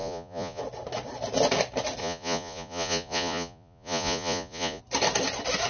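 Hand-operated metal flour sifter being worked over a bowl, its blades scraping flour through the mesh in rhythmic rasping clicks, about three a second, with a brief pause after about four seconds.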